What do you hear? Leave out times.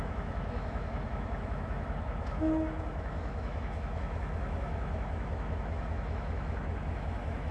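G22 diesel locomotive's engine running with a steady low pulse as it moves slowly along the track.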